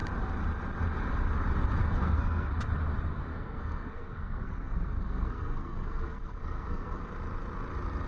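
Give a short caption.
Go-kart engine running at racing speed, its note drifting up and down through the corners, heard from an onboard camera with a heavy low rumble of wind and spray on the microphone.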